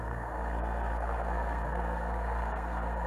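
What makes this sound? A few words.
jet boat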